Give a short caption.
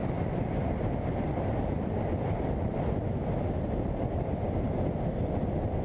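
Steady wind rush over the microphone of a motorcycle under way, with the BMW F800GS's parallel-twin engine running underneath, unbroken throughout.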